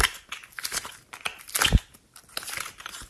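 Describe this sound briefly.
Hands squeezing and folding soft clay, floam beads and slime together.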